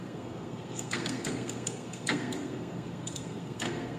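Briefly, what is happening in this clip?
About a dozen faint, sharp clicks at irregular intervals, some in quick clusters: a rat pressing the lever of a DIY operant conditioning chamber running a fixed-ratio schedule.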